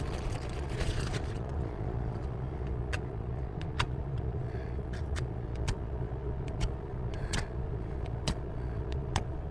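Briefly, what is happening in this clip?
Wooden match scraped again and again against a cardboard matchbox striker strip.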